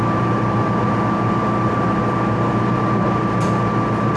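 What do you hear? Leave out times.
SEPTA Silverliner IV electric multiple-unit train running at steady speed, heard from on board.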